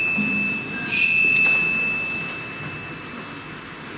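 Small altar bell ringing at the elevation of the consecrated host: a clear, high ring fading, then rung again about a second in and dying away over the next two seconds.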